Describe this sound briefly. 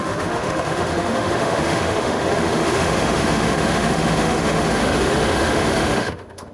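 BERNINA sewing machine sewing a zigzag satin stitch over wire along the edge of a fabric leaf. It goes in short stop-start runs while the fabric is turned.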